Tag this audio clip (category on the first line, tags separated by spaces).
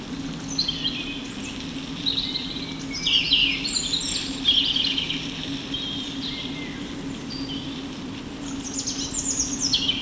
Soundscapes > Nature
natural-soundscape nature sound-installation soundscape raspberry-pi modified-soundscape Dendrophone field-recording alice-holt-forest artistic-intervention data-to-sound phenological-recording weather-data